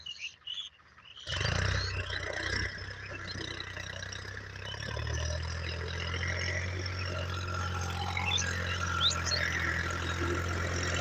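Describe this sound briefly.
Case IH JX50T tractor's diesel engine running with a steady low drone.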